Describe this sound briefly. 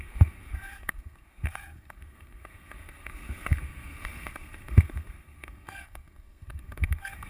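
Mountain bike running down a rocky gravel trail, heard from a camera mounted on the bike: a continuous rumble of tyres on loose stones and wind on the microphone, broken by frequent sharp knocks and rattles as the bike hits bumps and rocks.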